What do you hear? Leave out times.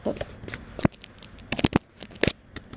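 Typing on a computer keyboard.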